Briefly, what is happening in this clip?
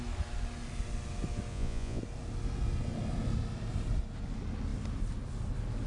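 Wind buffeting the microphone.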